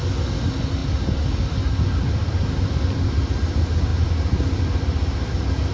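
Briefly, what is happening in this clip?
Amtrak passenger train rolling slowly past while its P42 diesel locomotive shoves it: a steady low rumble with a faint steady hum.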